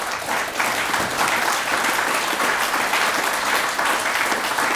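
Audience applause: many people clapping together at a steady level.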